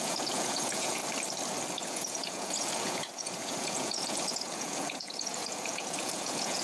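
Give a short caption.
Food sizzling in oil in a pot on a camping gas stove. It starts as a steady hiss.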